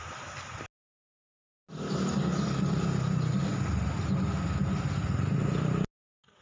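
Outdoor background noise broken by edits. After a brief silent gap, a loud, steady, low rumble runs for about four seconds and then cuts off abruptly.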